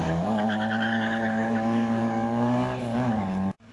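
Peugeot 205 rally car's engine held at high revs through a tight corner, with tyres squealing as the car slides. The note rises about half a second in and then holds steady, and it cuts off suddenly near the end.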